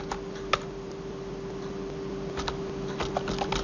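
Computer keyboard keys clicking as a password is typed: a handful of keystrokes at uneven intervals, bunched near the end. A steady low hum runs underneath.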